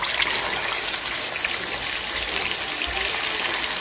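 Hot cooking oil sizzling and crackling steadily in a deep pot as whole snapper fish go in to deep-fry.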